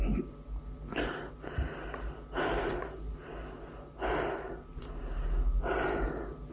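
A person breathing heavily with a wheezy, rasping sound: about four deep breaths, one every second and a half or so.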